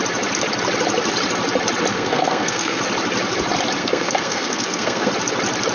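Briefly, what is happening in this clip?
Kitchen tap water running and splashing onto tie-dyed shirts in a sink, rinsing out excess dye.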